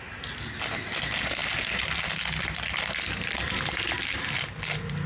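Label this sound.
plastic bag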